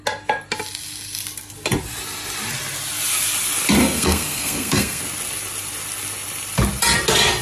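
Egg-and-potato omelette sizzling in a hot frying pan, the sizzle starting about half a second in as it goes back into the pan flipped over. Several sharp knocks of the pan and plate on the stove come through it.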